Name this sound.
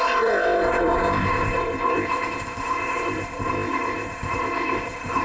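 train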